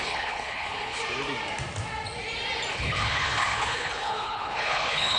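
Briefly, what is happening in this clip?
Indoor volleyball match sounds echoing in a large gym.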